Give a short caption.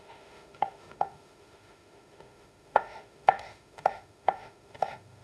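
Kitchen knife chopping garlic cloves on a wooden cutting board. A few scattered knocks come first.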